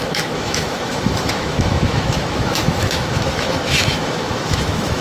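Paper backing card being torn off a plastic blister pack by hand: scattered crinkles and short tearing crackles, the longest about four seconds in, over a steady background hiss.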